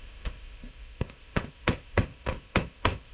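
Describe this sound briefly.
An ink pad being dabbed against a mounted rubber stamp to ink it: one tap.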